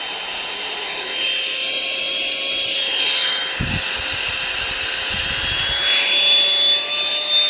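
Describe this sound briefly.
MIUI mini cordless handheld vacuum cleaner running with a high-pitched motor whine.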